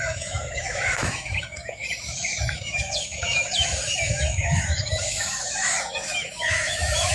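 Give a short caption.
Many small birds chirping and calling in an open field, with a crow cawing among them.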